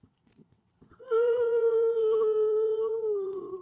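A dog giving one long howl lasting about three seconds. It starts about a second in, holds a steady pitch and sags slightly in pitch near the end.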